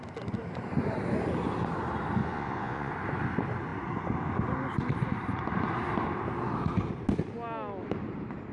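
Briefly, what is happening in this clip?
Distant fireworks popping and banging at irregular intervals, with cars passing on the street.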